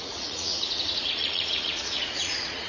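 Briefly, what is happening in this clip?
A songbird singing over steady background noise.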